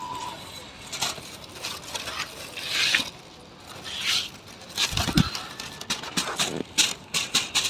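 Thin paper of a kite rustling and crackling as it is handled, in a few short swells and then a run of quick crackles in the last few seconds, with a soft thump a little past halfway.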